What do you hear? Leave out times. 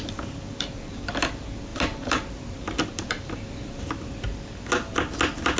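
Motospeed GK82 mechanical keyboard with linear red switches being typed on: scattered single keystrokes.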